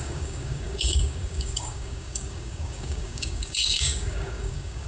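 A few faint, sharp clicks of small metal and plastic model-crane parts being handled in the fingers: one about a second in and a short cluster near four seconds.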